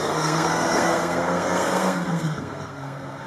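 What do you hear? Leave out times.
Renault 5 GT Turbo rally car's turbocharged engine driven hard on a tarmac stage.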